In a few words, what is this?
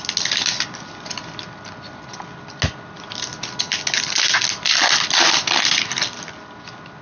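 pack wrapper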